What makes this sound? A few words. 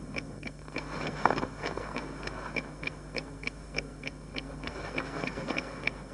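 clock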